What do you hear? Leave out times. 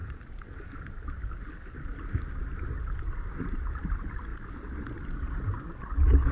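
Muffled underwater water noise heard through the camera underwater.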